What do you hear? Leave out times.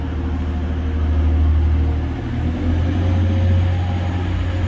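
A TransPennine Express train's diesel engines running at the platform.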